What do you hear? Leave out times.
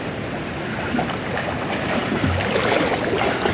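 River water splashing and sloshing irregularly.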